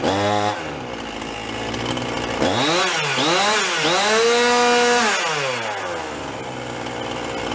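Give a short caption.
Husqvarna two-stroke chainsaw engine catching on the pull and running, idling between repeated throttle revs that rise and fall back down. The throttle returns to idle after each rev: the saw now runs right after its repair.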